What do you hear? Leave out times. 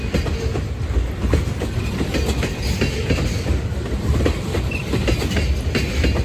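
Freight train's tank cars and covered hoppers rolling past, a steady rumble of steel wheels with repeated clicks over the rail joints.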